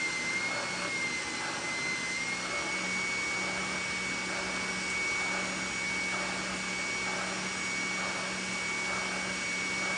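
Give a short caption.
Oscillating spindle sander with dust extraction running: a steady high whine over a low, evenly pulsing rhythm, while a steel knife blank is held against the spinning sanding drum.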